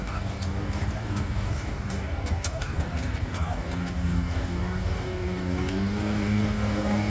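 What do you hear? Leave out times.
KTM 250 cc single-cylinder racing motorcycles running at low revs as they ride slowly past.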